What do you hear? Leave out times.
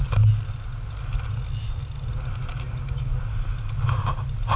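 Steady low rumble of wind and water around an open boat at sea.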